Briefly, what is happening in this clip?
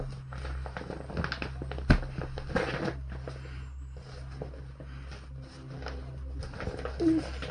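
Irregular crinkling and rustling of a clear plastic escape hood handled by gloved hands, with small crackles, over a faint steady low hum.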